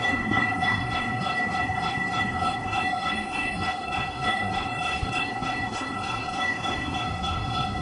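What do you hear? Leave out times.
Railroad crossing warning bell ringing steadily and repeatedly as the crossing signals are activated.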